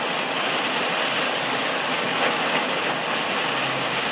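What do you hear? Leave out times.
Heavy rain beating steadily on a car's windshield and body, heard from inside the cabin of the moving car.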